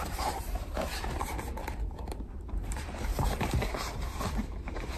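Pages of a picture book being turned and handled: faint paper rustles and light knocks, a few of them louder about three and a half seconds in.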